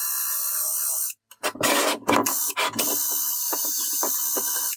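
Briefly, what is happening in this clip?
Power tool running in several edited stretches.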